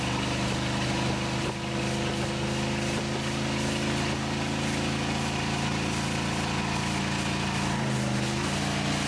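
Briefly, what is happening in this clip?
The 8.2-litre MerCruiser V8 of a Sea Ray 250 SLX sterndrive boat running under way at speed: a steady engine drone over the rush of wake and wind.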